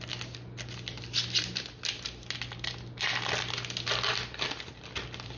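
A trading-card pack wrapper being torn open and crinkled by hand, in irregular rustling spells that are loudest about one and a half seconds in and again around three and a half seconds in. A faint, steady low hum runs underneath.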